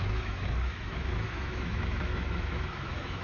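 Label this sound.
vehicle engine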